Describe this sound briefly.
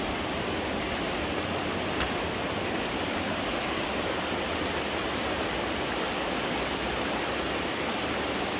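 Small waterfall, water spilling in many thin streams over limestone rock: a steady rush of falling and splashing water.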